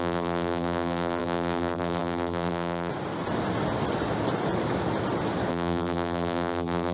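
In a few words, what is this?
river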